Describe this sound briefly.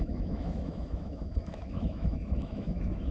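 Wind buffeting the microphone.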